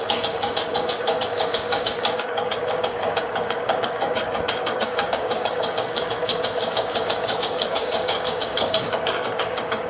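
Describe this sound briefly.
Cast bronze Pevensey model steam engine running steadily under steam: a fast, even beat over a steady hum.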